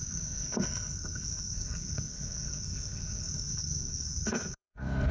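Insects droning steadily at a high pitch, with a sharp click about half a second in and another shortly before the drone cuts off near the end. After the cut comes a low steady hum.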